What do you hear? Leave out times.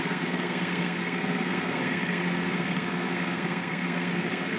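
John Deere compact tractor's diesel engine running steadily under load while driving a Bush Hog rotary cutter through tall, dense grass.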